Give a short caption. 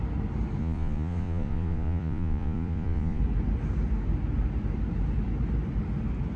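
Steady low rumble of an LA Metro P3010 light rail car's motors and wheels on the rails, heard from inside the car as it runs into a station.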